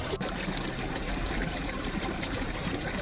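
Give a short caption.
Water of a small, partially frozen stream trickling and pouring over rocks, a steady splashing rush.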